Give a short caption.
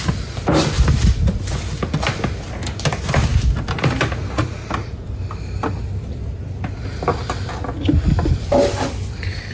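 Packing wrap rustling and crinkling as it is pulled off a countertop ice maker, mixed with irregular clicks and knocks of handling the plastic machine, its lid and ice basket.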